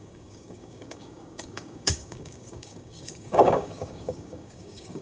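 Two parts of an action figure's fusion cannon accessory clicking and scraping as they are fitted together: a sharp click about two seconds in, a short scrape a second and a half later, and light ticks between.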